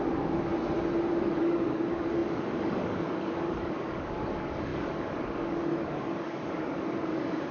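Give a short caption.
Twin jet engines of a Boeing 777 airliner at takeoff thrust: a steady rumble with a held hum, slowly fading as the jet climbs away.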